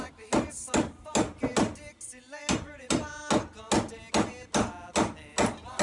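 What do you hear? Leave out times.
Claw hammer striking the top of a hatchet head and its new locust wood handle, driving the head onto the handle.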